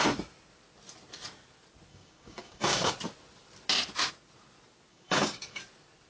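Bowls and plastic food containers clattering and clinking as they are handled and set down on a table, with a lid and chopsticks knocking against them. The loudest clatter comes first, then a few more knocks spread over the next five seconds.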